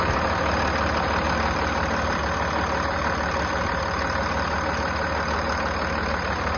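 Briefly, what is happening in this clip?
Engine of a 1998 Douglas TBL280 aircraft tow tractor idling steadily with a low, even hum.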